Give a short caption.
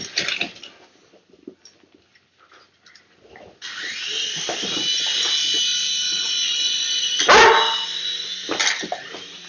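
A Weimaraner puppy barking at a small remote-control toy helicopter.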